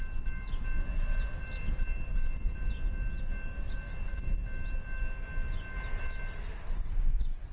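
Distant freight locomotive's multi-note air horn, Norfolk Southern GE AC44C6M, sounding one long blast of several notes held together that cuts off about six and a half seconds in, over a steady low rumble.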